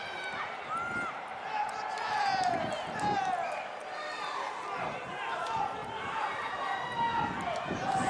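Several voices shouting and calling out over one another during a rugby match, with a steady background noise underneath.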